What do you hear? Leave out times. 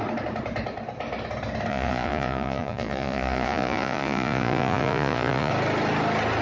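Homemade two-stroke boxer paramotor engine running steadily.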